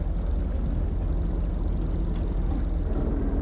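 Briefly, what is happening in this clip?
Fishing boat's engine running steadily, a continuous low rumble.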